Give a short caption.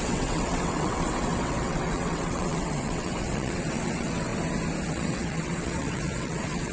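Diesel bus engine running, a steady low hum with noise over it that grows slowly quieter.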